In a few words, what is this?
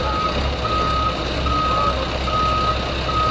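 reversing alarm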